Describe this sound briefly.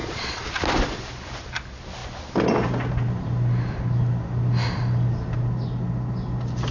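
A few scattered sharp knocks and clicks.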